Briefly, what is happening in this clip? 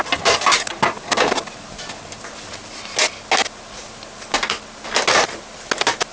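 Clear acrylic makeup drawer being handled, wiped with a cloth and refilled with highlighter compacts: irregular sharp clicks and clacks of plastic compacts and acrylic knocking together, with short stretches of cloth rubbing in between.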